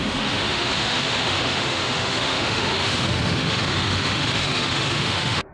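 Massed safety matches flaring up in a chain reaction: a loud, steady hissing rush of burning match heads. It cuts off suddenly near the end, leaving a much quieter, duller hiss.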